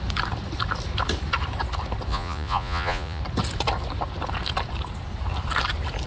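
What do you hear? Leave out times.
A pig chewing and crunching a pineapple: rapid, irregular wet crunches over a steady low rumble.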